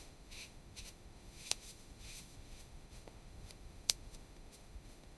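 Campfire of dry brushwood and grass crackling irregularly, with two sharper pops, one just under two seconds in and one about four seconds in.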